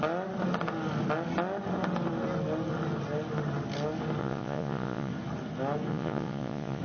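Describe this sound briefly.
Several demolition-derby compact cars' engines idling and revving at once, their pitches rising and falling over each other.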